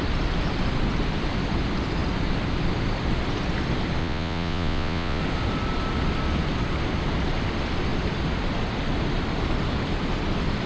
太麻里溪, Xitou, Taimali Township - On the river bank
On the river bank, Chicken crowing, Stream sound, Bird call
Binaural recordings, Sony PCM D100+ Soundman OKM II
Taimali Township, Taitung County, Taiwan